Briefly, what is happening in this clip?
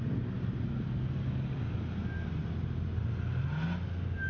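Nissan Patrol's swapped-in LS6 V8 engine running under load and revving.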